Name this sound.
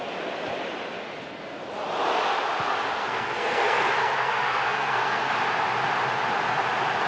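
crowd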